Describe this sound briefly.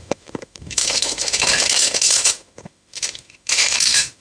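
Hot Wheels die-cast toy cars clinking and clattering as they are picked up, rummaged through and set down on a wooden floor, in a dozen or so short bursts with silent gaps between.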